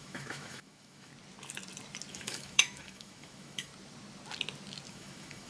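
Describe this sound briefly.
Metal fork clinking and scraping on a ceramic plate while cutting into fried eggs and bacon.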